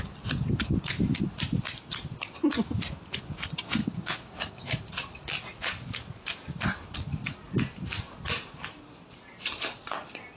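Quick footsteps slapping on concrete at a run, about three to four sharp slaps a second, heavier in the first couple of seconds. They pause briefly near the end, then a few more follow.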